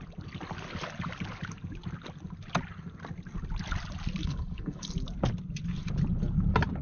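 A large fish being hauled by handline up the side of a small fishing boat and swung aboard, with water splashing off it and several sharp knocks against the hull and deck, over a steady low rumble.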